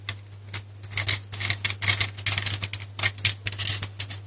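Irregular light clicks, ticks and small scrapes of a precision screwdriver and small metal parts being worked inside an opened MacBook Pro case, over a faint steady low hum.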